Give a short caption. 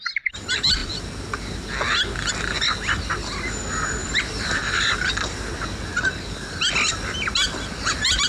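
Birds calling: a short call with a bending pitch.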